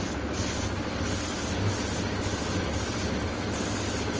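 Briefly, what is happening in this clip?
Hand sanding of a speaker cabinet panel in quick, evenly spaced back-and-forth strokes.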